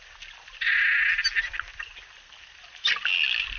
Amazonian Dolphins in the Rio Tefé, close to the community of Tauary. Recorded in September 2017.
Brazil, 19 September